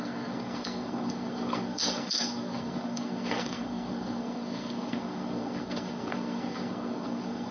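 Close-up eating sounds of a person chewing smoked sausage: two short, sharp smacks about one and a half seconds in and a few softer clicks, over a steady low hum.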